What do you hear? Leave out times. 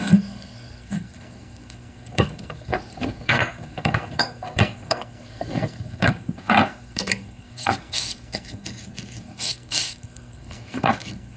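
Irregular small clicks, taps and rubbing from hands handling thin wires and small metal parts on a workbench during soldering preparation.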